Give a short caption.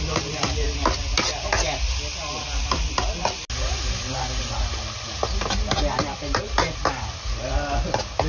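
A metal ladle scraping and knocking against a steel wok in irregular sharp clanks, over the sizzle of food frying in it.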